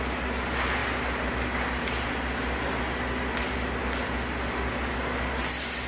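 Hydraulic power pack running steadily: its electric motor and pump hum as they drive the pusher's cylinders through the flow control valve. Near the end there is a brief, high-pitched hiss.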